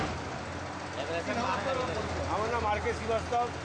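A man's voice talking, with other voices, over a steady low hum of an engine or traffic.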